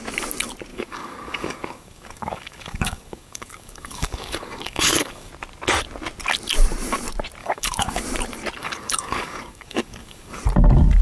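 Eating, close to the microphone: a metal spoon clicking and scraping on a small plate, with soft chewing between spoonfuls. A dull low thump near the end.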